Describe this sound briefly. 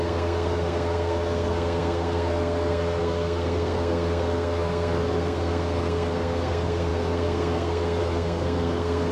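Piper Super Cub's piston engine and propeller droning steadily in flight, heard from inside the cockpit.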